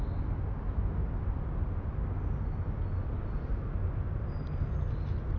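Steady low outdoor rumble with small birds chirping over it: short, high calls every second or so, some sliding in pitch.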